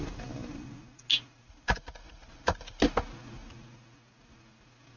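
Computer keyboard keystrokes as a terminal command is typed: a few separate key clicks, the first and loudest a sharp click about a second in, then a pause of about two seconds before one more click at the end.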